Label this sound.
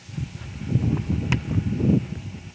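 wind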